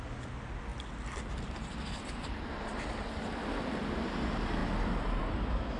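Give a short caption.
Road traffic on a city street.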